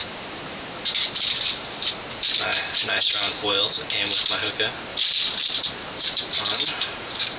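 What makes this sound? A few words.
foil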